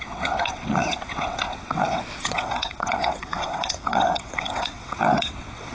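ASMR mouth sounds close to the microphone: wet smacking and clicking, two or three a second.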